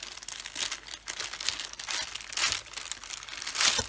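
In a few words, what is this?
packaging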